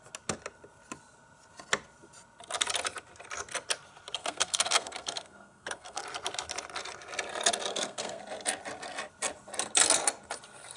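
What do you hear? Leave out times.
Plastic racetrack playset and a tiny die-cast Micro Machines race car being handled, rattling and clicking.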